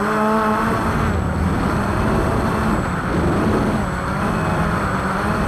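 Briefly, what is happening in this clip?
Multirotor drone's motors and propellers whining steadily.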